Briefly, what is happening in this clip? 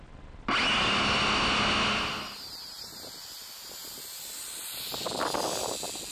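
Syma X5SC-1 quadcopter's small electric motors and propellers whining steadily, heard close up from its own camera.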